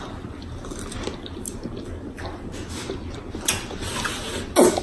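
Close-miked chewing of a fresh strawberry with whipped cream: soft, wet mouth sounds. There are a couple of sharp clicks, and about four and a half seconds in comes one brief, loud sound that slides down in pitch.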